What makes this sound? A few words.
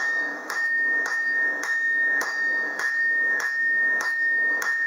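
anvil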